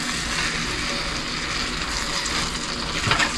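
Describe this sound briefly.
Cooked rice and vegetables frying in a pan with a steady low sizzle while being stirred.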